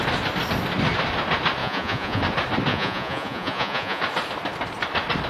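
Crowd applauding: dense, loud clapping that slowly dies down.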